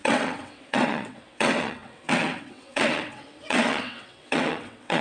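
A round metal cake tin full of sponge batter rapped down on a countertop eight times, an even knock about every two-thirds of a second, each ringing briefly. The tapping knocks air bubbles out of the batter before baking.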